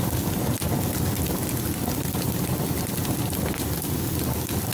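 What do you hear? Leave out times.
Firewood burning in a campfire: a steady low rushing hiss with irregular sharp crackles and pops throughout.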